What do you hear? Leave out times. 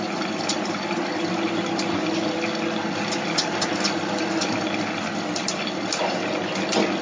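Steady rush of running water, with scattered light clicks and a few small knocks.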